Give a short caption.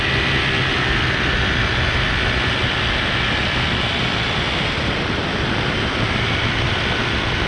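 Steady propeller and engine noise of a paramotor in flight and the camera drone flying close alongside it, with a faint wavering high whine over the even rushing noise.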